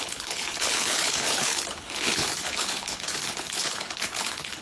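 Clear plastic plant sleeve crinkling as it is handled and pulled away from a potted plant, loudest about a second in.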